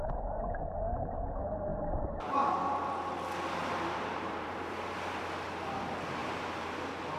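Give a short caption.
Pool water heard underwater: muffled bubbling and gurgling with wavering tones.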